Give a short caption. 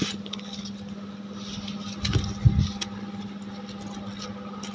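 Dried cow-dung cakes being broken and packed into a plastic tub.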